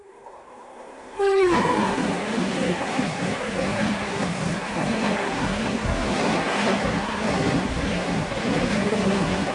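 The New Delhi–Rani Kamlapati Shatabdi Express passes at speed on the adjacent track. Its horn sounds as it approaches, then falls in pitch as the locomotive goes by about a second in. A loud, steady rush of passing coaches with rhythmic wheel clatter follows.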